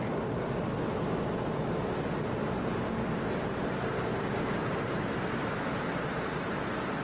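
Steady rushing hum of a metro station with a train standing at the platform, doors open, easing off slightly near the end. A brief high hiss sounds under half a second in.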